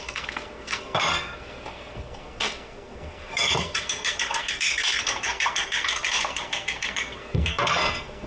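A fork beating an egg in a ceramic bowl: a few separate knocks, then a fast run of clinks of the fork against the bowl, and a louder knock near the end.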